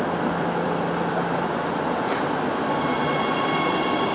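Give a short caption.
Electric multiple-unit train pulling into the platform and rolling slowly past, its rumble slowly growing louder.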